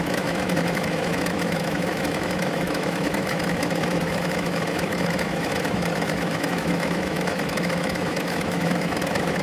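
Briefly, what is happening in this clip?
Redline Mini multi-needle embroidery machine stitching a design, running at a steady pace.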